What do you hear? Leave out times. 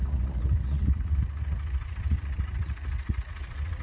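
Tractor engine working under load as it pulls a ridging plough across ploughed soil, heard from well down the field as an uneven low rumble.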